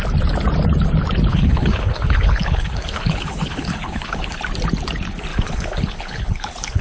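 Small open stream running steadily through a gap in the river ice, with a low rumble underneath that comes and goes.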